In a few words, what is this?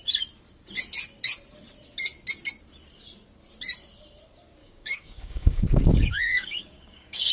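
parrots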